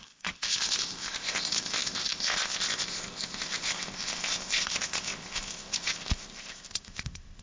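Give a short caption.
Several sharp knocks of a knife being batoned into a small log to split it.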